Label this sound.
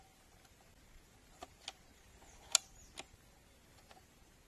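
air rifle handling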